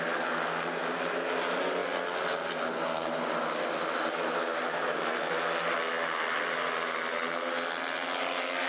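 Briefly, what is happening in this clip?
Four speedway motorcycles' 500 cc single-cylinder methanol engines racing flat out, their pitch rising and falling through the bends.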